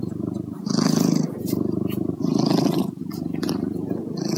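Domestic cat purring close up as it is stroked, the purr swelling and easing about once a second in rhythm with its breathing.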